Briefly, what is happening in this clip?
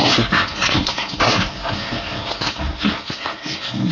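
Two retriever puppies play-wrestling.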